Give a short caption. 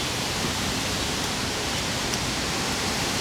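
Light summer rain falling on tree leaves.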